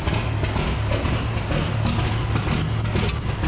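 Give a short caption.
Freightliner semi truck's diesel engine idling as it warms up, a steady low rumble with a rapid clatter on top.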